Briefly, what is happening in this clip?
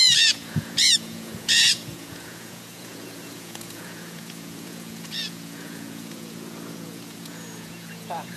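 A flock of parrots squawking in flight.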